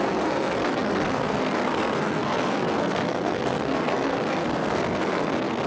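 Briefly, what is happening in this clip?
Wind rushing over the microphone together with the engine of a Suzuki GSX-R sportbike at highway speed.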